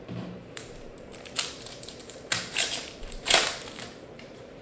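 Foil wrapper of an Upper Deck SP Authentic hockey card pack being torn open and crinkled by hand, a run of short irregular crackles and rustles, the loudest about three and a half seconds in.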